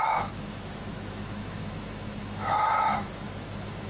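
A man taking two short, sharp breaths about three seconds apart, the effort breathing of abdominal crunches done one after another.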